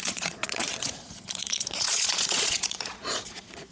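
Thin clear plastic wrap crinkling and tearing as it is peeled off a plastic toy capsule, with a louder tearing stretch about two seconds in, then a few quieter clicks of the plastic capsule being handled.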